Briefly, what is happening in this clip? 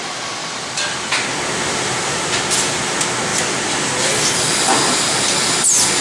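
Automated robotic brazing machine running.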